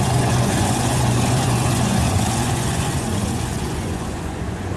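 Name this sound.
car engine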